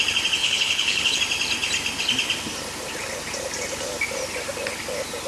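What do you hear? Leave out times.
Wild birds calling in forest.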